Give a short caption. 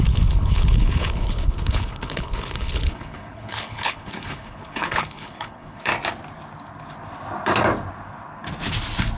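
Reflective bubble-foil insulation rustling and crinkling as it is unrolled, handled and cut, with scattered sharp clicks and scrapes.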